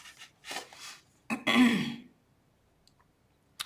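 A woman coughing and clearing her throat in a few short bursts, the loudest about one and a half seconds in.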